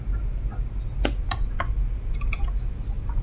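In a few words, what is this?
clicks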